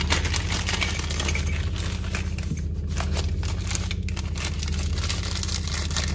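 Plastic hardware bags crinkling and rustling as they are handled and opened, over a steady low hum.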